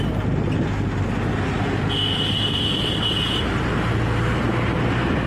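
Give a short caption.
Busy road traffic with a steady engine drone and wind buffeting the microphone. Vehicle horns honk several times, high and short.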